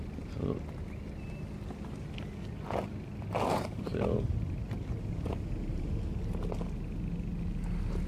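Recumbent trike rolling along a concrete path: a steady low rumble from the wheels and frame, with a few short knocks and rattles over bumps, the loudest two about two and a half and three and a half seconds in.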